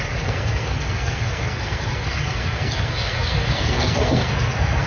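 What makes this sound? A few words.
bird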